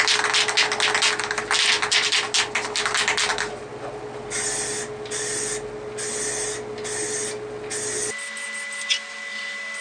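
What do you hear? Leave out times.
Aerosol can of primer shaken hard.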